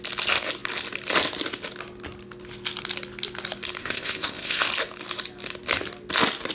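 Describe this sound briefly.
Foil wrappers of Topps Chrome trading-card packs crinkling and tearing as the packs are ripped open and handled by hand, in repeated bursts with short pauses between them.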